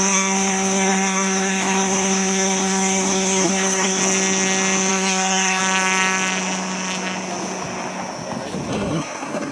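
Radio-controlled model cargo plane's motor and propeller running at full power. The pitch steps up just after the start as the throttle is opened and then holds steady while the plane is held on the runway. Near the end the steady tone breaks up and fades as the plane is released on its takeoff run, with some wind noise.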